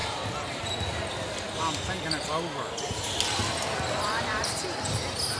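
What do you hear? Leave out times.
Basketball bouncing on a hardwood court, with repeated low thumps through the stoppage, under indistinct chatter from players and spectators.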